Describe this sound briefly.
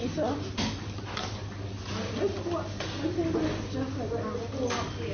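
Indistinct chatter of voices in a restaurant dining room over a steady low hum.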